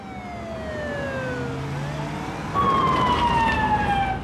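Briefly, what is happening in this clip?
Police car siren wailing.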